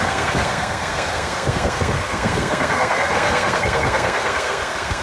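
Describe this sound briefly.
Electric locomotive hauling a long freight train of double-deck car-transporter wagons, running through past the platform at speed.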